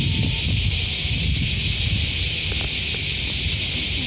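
Cicadas singing: a steady, dense, high-pitched buzz that holds an even level throughout.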